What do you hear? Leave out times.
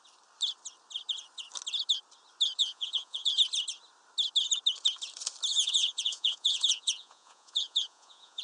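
European greenfinches at a sunflower-seed feeder: a continuous stream of short, sharp, high chips and clicks in quick clusters.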